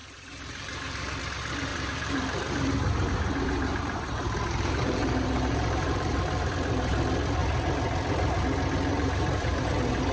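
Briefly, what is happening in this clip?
Farm tractor's diesel engine running steadily as it drives along a field track, heard from the driver's seat.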